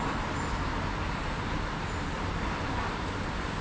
Santo Ildefonso, Portugal - Rua Formosa
Traffic jam.
Zoom H4n
Porto, Portugal, 8 December 2014